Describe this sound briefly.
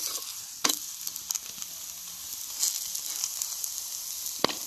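Mooli paratha frying in ghee on a tawa: a steady sizzle, with a metal spatula scraping and tapping against the pan now and then as the paratha is turned.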